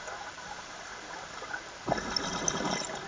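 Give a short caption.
A scuba diver breathing through a regulator underwater: three breath cycles, each a loud, steady hiss of air drawn through the demand valve and a lower, uneven rush of exhaled bubbles.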